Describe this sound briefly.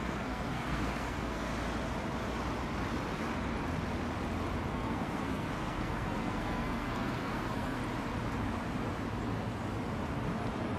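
Steady town-centre road traffic.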